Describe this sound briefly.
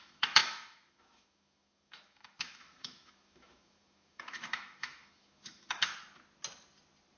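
Irregular plastic knocks, clicks and scrapes from handling a white plastic bathroom scale on a wooden table, its battery compartment opened and batteries handled.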